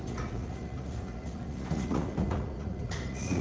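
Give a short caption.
Steady low rumble inside a steel wind-turbine tower, with frequent metallic clanks and rattles from the ladder and climbing gear.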